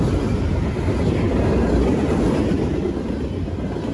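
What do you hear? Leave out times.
Freight train's cars rolling past at close range.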